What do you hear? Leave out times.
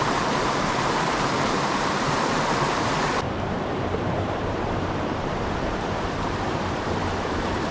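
A small mountain creek's water rushing steadily over rocks.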